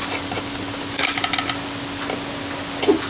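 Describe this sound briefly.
Light, scattered clicks and taps of small metal camera parts and a screw being handled and seated on a Kodak Retina IIIC's body, about half a dozen in all.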